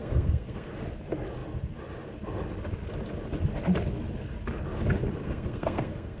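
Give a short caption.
Wind buffeting the microphone over the rumble of mountain bike tyres rolling on a dirt trail, with scattered knocks and rattles from the bike over bumps.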